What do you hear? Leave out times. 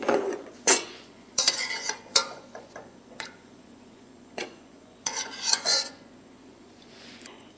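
A metal spoon and skimmer clinking and scraping against a stainless steel saucepan and a glass bowl as poached apricots are lifted out of their cooking water, in irregular bursts of several knocks each.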